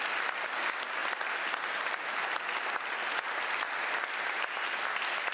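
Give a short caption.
Concert audience applauding.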